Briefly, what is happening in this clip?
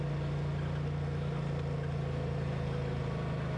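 Four-wheel-drive vehicle's engine running steadily as it drives along a sandy trail.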